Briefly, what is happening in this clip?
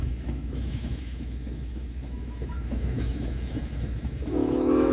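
Passenger cars rolling past with a steady rumble and wheels clicking over rail joints.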